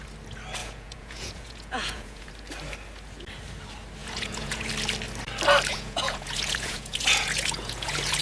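Water splashing and dribbling in buckets as people scoop it over their faces to rinse pepper spray from their eyes, with short gasping breaths.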